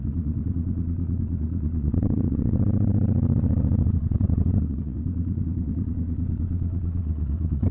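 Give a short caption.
Triumph Scrambler 1200 XC's 1200 cc parallel-twin engine heard from the saddle, with five short bursts of throttle as it moves off at low speed in slow traffic.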